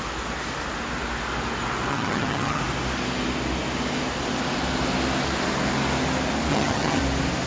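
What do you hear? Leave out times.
Road traffic on the road below: engines hum and swell as vehicles pass and fade.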